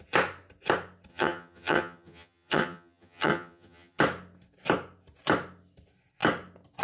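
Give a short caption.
Kitchen knife slicing carrots on a cutting board.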